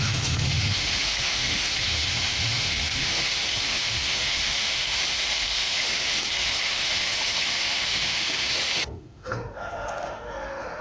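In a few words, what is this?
rooster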